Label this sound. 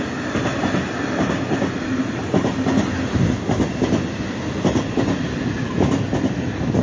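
freight train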